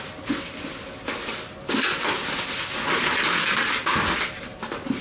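Clear plastic wrapping being pulled off a paperback book and crumpled in the hands: irregular crinkling and crackling, with a sharper crackle near the end.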